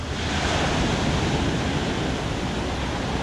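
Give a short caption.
Ocean surf washing on the shore, with wind buffeting the microphone.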